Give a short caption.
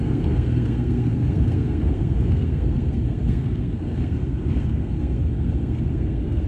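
ATR-42 twin-turboprop airliner heard from inside the cabin on its takeoff roll. There is a steady, loud drone and rumble from the engines, propellers and runway.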